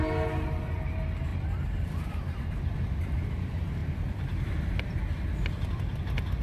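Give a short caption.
Freight train cars rolling past close by with a steady low rumble.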